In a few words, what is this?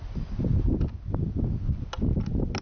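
wind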